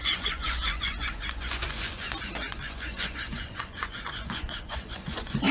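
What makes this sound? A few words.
dog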